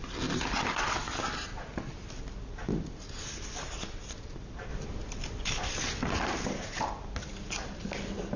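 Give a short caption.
Handling of a cardboard box and a printed paper sheet.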